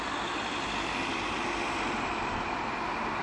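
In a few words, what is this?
road traffic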